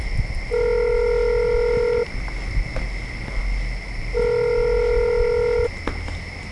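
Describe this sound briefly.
Telephone keypad tones: five short key presses.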